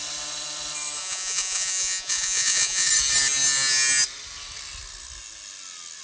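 Makita cordless angle grinder running free, then grinding the edge of a steel lawn mower blade for about three seconds with a loud hiss as the blade is sharpened. It is then lifted off and switched off, its pitch falling as it winds down.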